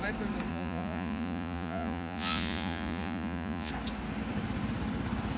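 Small motorcycle engine idling steadily, with a few short voice sounds over it.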